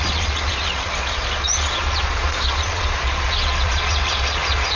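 Outdoor ambience of a steady low rumble with many small birds chirping over it in short, scattered calls.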